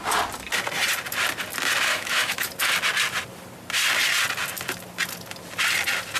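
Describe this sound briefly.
A string of Christmas mini lights being wound in a figure-eight around a coat hanger: the wire and small plastic bulbs rustle and click faintly against each other and the hanger in irregular short bursts.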